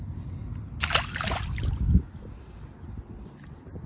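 Pond water splashing and sloshing as a large black crappie is lowered into the shallows and released: a burst of splashing about a second in, lasting about a second and ending in a heavy thump.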